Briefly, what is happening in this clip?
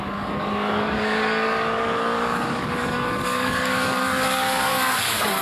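Rally cars driven hard one after another on a special stage, engines revving high under full throttle, with the pitch dropping and climbing again at gear changes and lifts.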